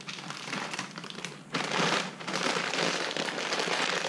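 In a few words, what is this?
plastic packaging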